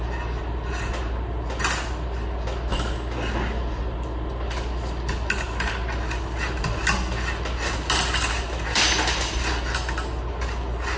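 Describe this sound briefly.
Armature wire being handled and twisted by hand: irregular light clicks and rubbing of metal wire.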